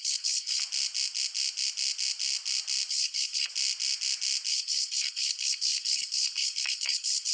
Soundscapes > Nature
Crickets singing in Venice Lido
Crickets singing recorded at Venice lido in the late summer afternoon Recorded with Tascam Portacapture X6
insects, crickets, evening, summer, field-recording, Cricket, nature